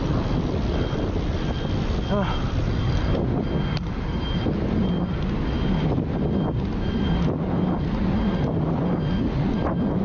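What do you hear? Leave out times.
Steady wind noise buffeting the handlebar camera's microphone while riding at road speed, gusting up and down throughout.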